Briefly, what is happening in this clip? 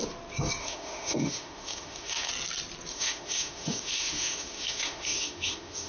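Plastic cling film crinkling and rustling as cookie dough wrapped in it is handled and rolled flat with a wooden rolling pin on a silicone baking mat. There are scattered small clicks and a few sharp knocks.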